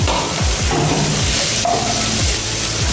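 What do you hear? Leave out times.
Sliced mushrooms, chicken strips and onions sizzling in butter in a nonstick frying pan. A spatula knocks and scrapes against the pan several times as they are stirred in.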